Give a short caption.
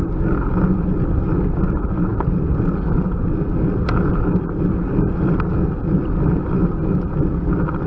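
Wind buffeting the microphone of a bike-mounted camera and the steady rumble of a road bicycle climbing slowly, with scattered sharp clicks and ticks.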